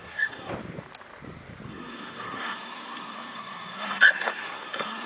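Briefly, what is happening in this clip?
Clear lake ice singing under a skater: short, sharp chirps that sweep upward in pitch, two of them.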